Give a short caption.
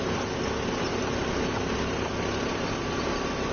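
John Deere tractor's diesel engine running steadily, heard close from the tractor itself, pulling a rotary tiller through the soil.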